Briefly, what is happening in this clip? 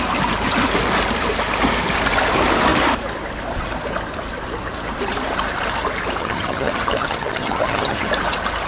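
Steady splashing of running water, with a few light taps and scrapes from a knife as a sockeye salmon is filleted.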